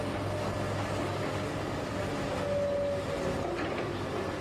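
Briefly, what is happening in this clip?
Komatsu PC210LCi hydraulic excavator's diesel engine running steadily under load as the machine swings and works its bucket in gravel, with a high hydraulic tone that comes and goes and a few scattered knocks.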